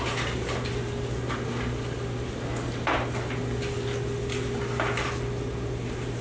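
Meeting-room background: a steady low hum with scattered light clicks and knocks of papers and small objects handled on tables, the sharpest knock about three seconds in.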